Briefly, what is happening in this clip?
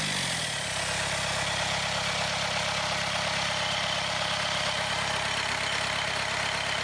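Cummins 4BT four-cylinder diesel engine running at a steady idle on a stand.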